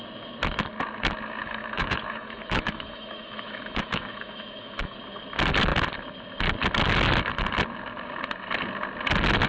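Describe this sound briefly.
Road noise picked up by a camera mounted on a moving bicycle.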